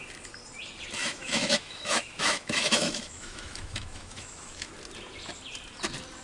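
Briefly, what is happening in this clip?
Hands rubbing and pressing a dry rosemary and sea salt rub into a beef roast on a rotisserie spit, and scraping the loose rub back up off the cutting board: irregular scratching and rustling strokes.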